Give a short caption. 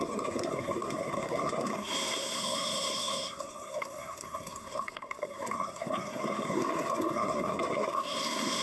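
Scuba diver breathing through a regulator underwater.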